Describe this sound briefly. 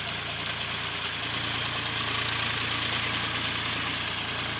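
Swaraj 735 FE tractor's three-cylinder diesel engine running steadily under load as it drags its implement through a flooded paddy field.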